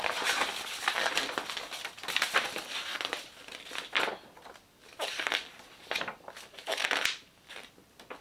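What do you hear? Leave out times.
Paper instruction manual being leafed through and handled, its pages rustling and crinkling.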